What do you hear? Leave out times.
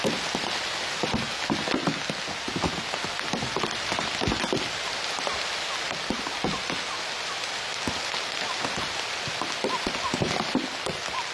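Rain pattering on leaves and dry reeds: a steady hiss with many irregular drops striking close by.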